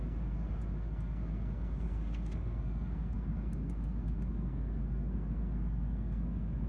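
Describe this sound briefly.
Steady cabin noise of an aircraft in cruise flight: a constant low drone of engine and airflow that does not change.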